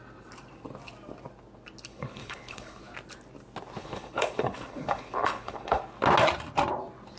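A person chewing and biting a piece of sushi roll close to the microphone. It is faint at first, then a run of louder crunching chews comes in the second half.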